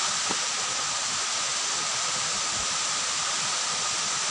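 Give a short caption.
Waterfall pouring down a rock face into a pool: a steady rushing hiss.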